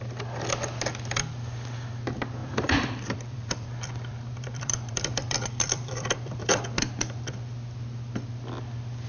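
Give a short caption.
Small metal clicks and taps as screws are backed out of a chrome motorcycle windshield trim with a hand driver and the trim is lifted off the fairing.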